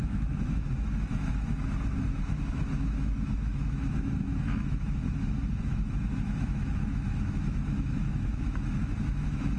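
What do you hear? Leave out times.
Weight-shift microlight trike descending to land, its engine running under heavy wind rush on the microphone.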